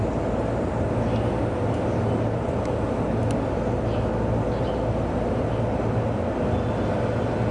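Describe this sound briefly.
Steady hum of a stationary E233-series electric train standing at a platform, heard in the driver's cab: the whir of its onboard equipment runs on with no motion.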